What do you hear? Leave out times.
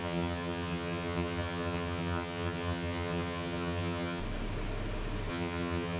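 A DN Solutions Puma TT2100 CNC lathe running a boring pass, its spindle turning the part while a 3/8-inch carbide boring bar cuts the inside diameter.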